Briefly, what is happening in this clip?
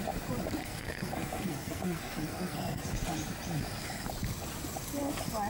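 Indistinct voices talking in the background.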